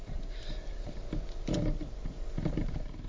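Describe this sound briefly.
Boat motor running steadily at trolling speed as a low rumble.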